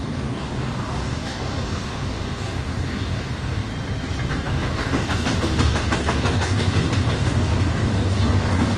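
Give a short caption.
Intermodal freight train cars rolling past on steel wheels, a steady rumble with rapid clicking over the rail joints.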